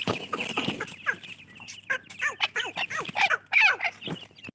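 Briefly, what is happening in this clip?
Grey francolin chicks peeping.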